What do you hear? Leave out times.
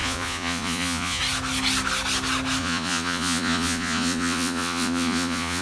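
A soft sponge lathered with dish soap scrubbing back and forth over a mouse pad's surface: steady, continuous rubbing strokes.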